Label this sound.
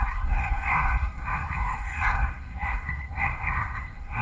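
animal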